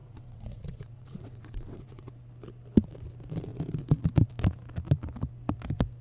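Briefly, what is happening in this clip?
Adhesive tape being stuck onto and peeled off a foam-covered microphone up close.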